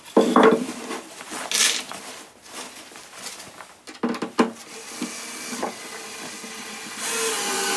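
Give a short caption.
Wooden boards handled on a workbench: scattered knocks and scraping of wood on wood.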